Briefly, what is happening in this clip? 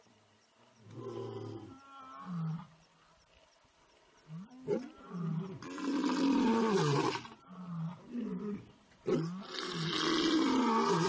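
Bengal tiger roaring: a series of shorter low calls.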